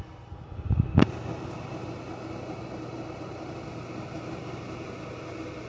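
A few low bumps and a sharp click about a second in, then a steady mechanical hum that carries on.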